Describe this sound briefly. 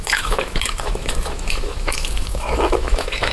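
Close-miked eating sounds: biting into and chewing large soft steamed dumplings, with many short mouth clicks throughout.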